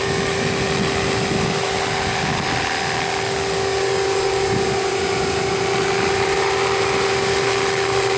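SJM430 RC helicopter in flight: the steady whine of its motor and the rotor blades, with one strong held tone. The owner notes vibration and blade tracking still needing correction on this maiden flight.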